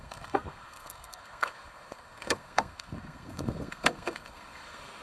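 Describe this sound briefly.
Handling noise around a car: a run of sharp knocks and clicks with rustling.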